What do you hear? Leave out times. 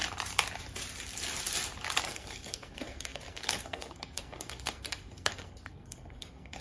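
Toy blind-bag packaging crinkling and rustling in a child's hands, a quick irregular crackle as the bag is squeezed and worked open.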